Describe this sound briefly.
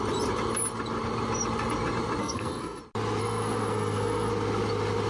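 Diesel engine of heavy earthmoving machinery running steadily under load.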